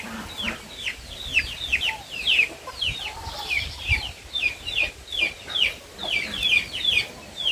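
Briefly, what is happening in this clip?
Chickens calling.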